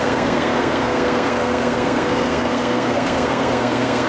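GM TDH-5303 transit bus's two-stroke Detroit Diesel engine running steadily at an even pitch.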